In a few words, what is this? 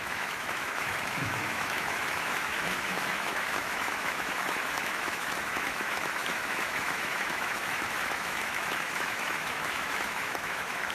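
applause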